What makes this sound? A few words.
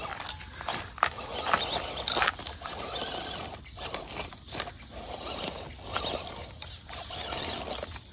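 crunching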